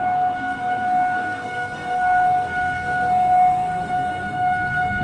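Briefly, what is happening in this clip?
A siren holding one steady, unbroken tone, swelling and fading somewhat in loudness.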